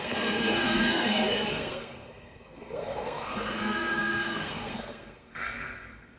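ABB IRB 1400 industrial robot arm's servo motors and gearboxes whining as the arm makes two moves, each swelling up and fading away; in the second, the pitch rises as the arm speeds up. A brief sharp noise about five and a half seconds in.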